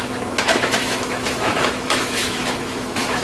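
Scattered soft clicks and rubbing of EPO foam parts being handled, as the tail surfaces are test-fitted into a foam model-plane fuselage, over a faint steady hum.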